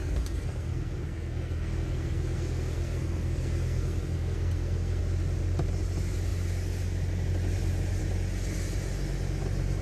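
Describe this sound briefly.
A car driving on a wet road, heard from inside the cabin: steady engine and road rumble with the hiss of tyres on wet asphalt, and an occasional brief knock.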